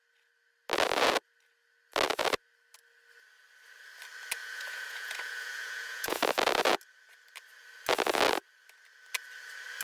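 MIG welder tack-welding a steel flange to a shaft: six short bursts of crackling arc, each half a second or less, with a steady high hum between them.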